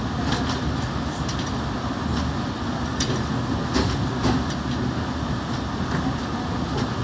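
Passenger train moving slowly, heard from inside the carriage: a steady low rumble with scattered sharp clicks and clacks from the wheels and carriage.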